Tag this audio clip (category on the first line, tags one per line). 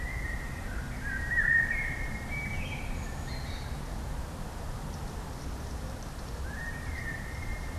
Soundscapes > Nature
alice-holt-forest
weather-data
modified-soundscape
field-recording
raspberry-pi
data-to-sound
soundscape
artistic-intervention
Dendrophone
nature
sound-installation
natural-soundscape
phenological-recording